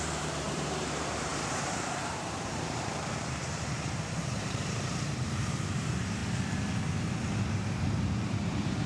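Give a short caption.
Boeing 737-900ER's CFM56 jet engines at takeoff thrust as the airliner accelerates down the runway.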